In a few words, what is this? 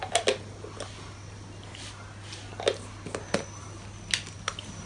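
baby bottle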